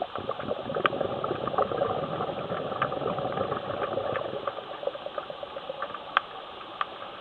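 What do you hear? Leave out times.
Scuba diver breathing through a regulator underwater.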